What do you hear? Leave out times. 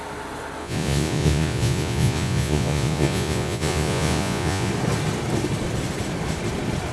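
Passenger train running, heard from beside its open coach door.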